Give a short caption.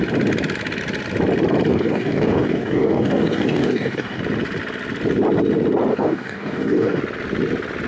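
Kubota ZT155 power tiller's single-cylinder diesel engine running under load as it hauls a loaded trailer through sticky paddy mud.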